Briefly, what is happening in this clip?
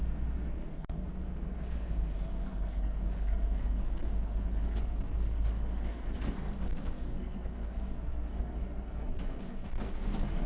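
Autosan M12LF CNG city bus driving, heard from the driver's cab: a low engine and road rumble with the engine note rising and falling, and scattered clicks and rattles.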